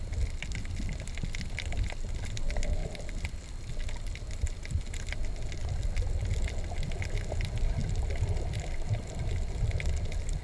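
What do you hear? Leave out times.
Underwater ambience picked up through a GoPro's waterproof housing: a steady, muffled low rumble of water with many faint crackling ticks scattered throughout.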